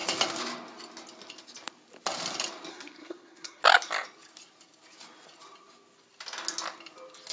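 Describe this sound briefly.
Parrots, a sun conure among them, bathing in a shallow glass dish bird bath: repeated bursts of splashing as they flap and shake their wings in the water.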